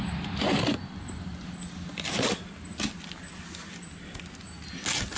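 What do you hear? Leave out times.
Large cardboard box being shifted on concrete and cut open with a knife: a handful of short, sharp scrapes and rustles of cardboard.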